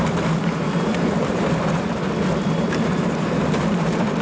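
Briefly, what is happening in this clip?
Toyota Land Cruiser driving on a rough gravel track, heard as a steady engine drone with tyre rumble and scattered knocks and rattles over the bumps.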